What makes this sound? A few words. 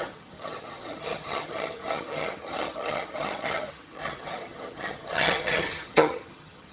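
knife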